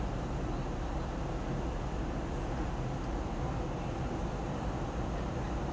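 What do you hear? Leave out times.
Steady cabin noise inside an Airbus A321LR airliner in flight: the even, low roar of the engines and the air rushing past the fuselage, unchanging throughout.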